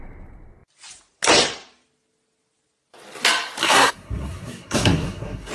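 Skateboard wheels rolling on a wooden floor, then a single sharp board slap about a second in. After a short silence, skateboard tricks on a tiled floor: about four hard board snaps and landings over a few seconds, with wheels rolling in between.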